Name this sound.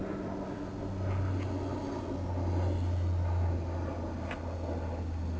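engine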